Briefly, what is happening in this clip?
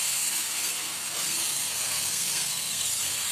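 Oxy-fuel gas cutting torch hissing as it cuts through a steel plate.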